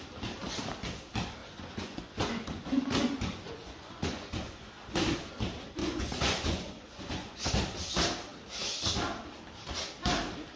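Boxing gloves landing on gloves, arms and headgear in close-range sparring: an irregular run of sharp slaps and thuds, with shoes scuffing on the ring floor.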